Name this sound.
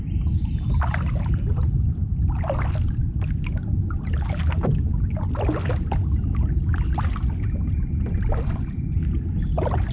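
kayak paddle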